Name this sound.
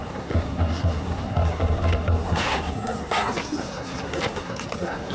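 voice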